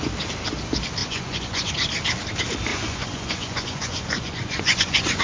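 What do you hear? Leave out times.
A pug puppy playing in long grass.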